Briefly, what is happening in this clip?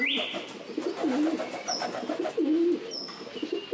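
Common wood pigeon cooing in repeated low phrases.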